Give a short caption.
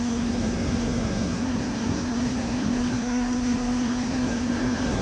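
RC park flyer's electric motor and propeller heard from on board in flight: a steady drone over rushing air.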